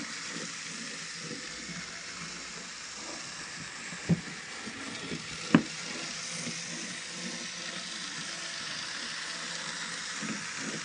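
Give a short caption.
Märklin mini-club Z-scale T18 tank locomotive model running with four coaches: a steady high hiss from its five-pole motor and wheels, with light irregular clicking over the track.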